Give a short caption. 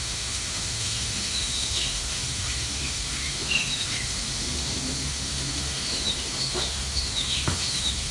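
Small birds chirping in short repeated calls over a steady hiss.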